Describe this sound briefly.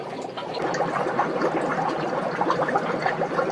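Steady running, splashing water of an aquarium setup.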